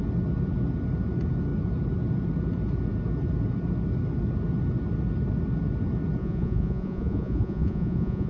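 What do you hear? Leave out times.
Cabin noise of a jet airliner climbing after take-off: a steady, loud drone of engines and rushing air, with a faint steady whine above it.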